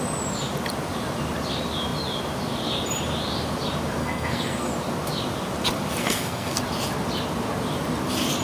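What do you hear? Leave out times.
Outdoor ambience: small birds chirping on and off, short high calls and a few brief arched whistles, over a steady background hiss and hum.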